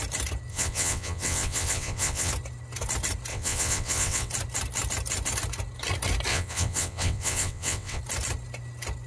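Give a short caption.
IBM Model D electric typewriter typing in bursts of rapid sharp key strikes, with short pauses. Its motor hums steadily underneath, and the carriage returns between lines.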